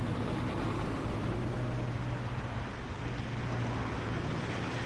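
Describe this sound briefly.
Street traffic: cars driving past in a steady stream, engine hum and tyre noise swelling and fading as vehicles go by.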